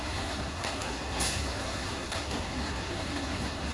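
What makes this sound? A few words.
cement mixer truck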